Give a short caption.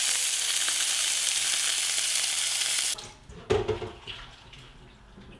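Pork tenderloins searing in a frying pan in oil and butter.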